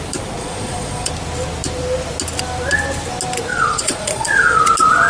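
Small sharp clicks at irregular intervals, about fifteen over the few seconds: the metal probe of a DC test pen tapping and scraping on horn wiring terminals. A few short chirps sound in the second half.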